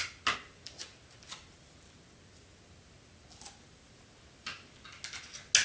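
Clear tape being torn off and pressed onto black cardstock seams: a series of short, sharp crackling snaps and rustles. The loudest pair comes about five and a half seconds in.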